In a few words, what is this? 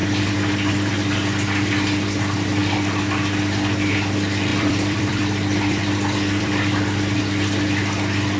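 washing machine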